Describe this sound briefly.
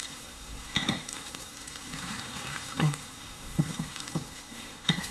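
Chopsticks stirring marinating sliced lamb in a glass bowl: faint, irregular taps and clinks of the chopsticks on the glass, with short scraping swishes as the meat is turned.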